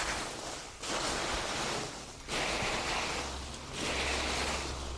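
Hands rummaging through loose biodegradable packing peanuts in a cardboard box: rustling and shuffling in several bouts with brief pauses between them.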